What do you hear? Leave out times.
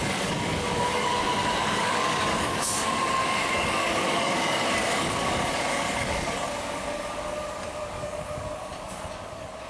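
Electric multiple-unit passenger train pulling away and accelerating past along the platform.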